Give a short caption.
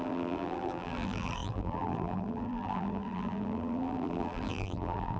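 BMW E30 drift car's engine revving hard.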